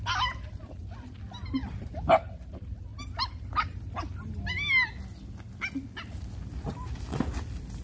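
Puppies whining and yelping for food: a string of short, high-pitched cries, the longest one about four and a half seconds in.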